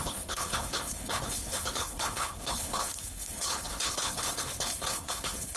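Stainless steel wok ladle scraping and clanking against a hand-hammered carbon steel wok in irregular strokes, a few a second, while onion fries with a steady sizzle in the smoking-hot oil.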